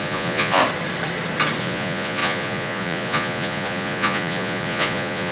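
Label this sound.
frying pan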